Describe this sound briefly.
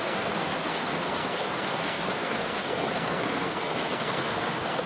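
A fast-flowing, muddy forest stream rushing steadily over rocks, a loud, even wash of water.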